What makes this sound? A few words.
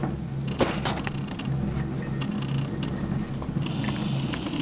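fire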